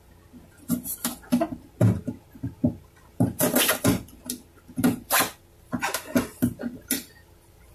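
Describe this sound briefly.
Low E nylon string being threaded and knotted at a classical guitar's tie-block bridge: irregular scrapes, rubs and ticks of the string and fingers against the bridge and top, in short bursts with brief pauses.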